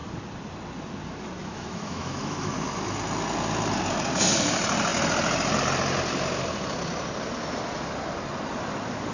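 Volvo double-decker bus pulling away from a stop, its diesel engine rising in pitch as it accelerates past. About halfway through there is a sudden, loud hiss of released air. The engine then fades as the bus drives off.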